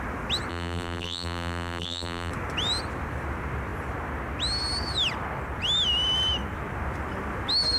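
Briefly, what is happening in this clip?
Sheepdog handler's whistle commands to a working border collie: runs of short, quickly rising whistles, and several longer whistles that rise, hold a steady note and drop away.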